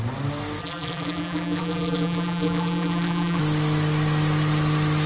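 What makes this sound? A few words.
tenoning machine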